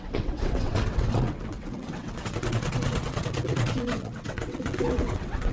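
Homing pigeons cooing in a small loft, with repeated wing flaps as birds flutter up to and between their perches.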